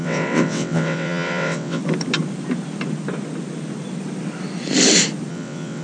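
A person's short, loud sniff about four and a half seconds in, over faint scattered ticks.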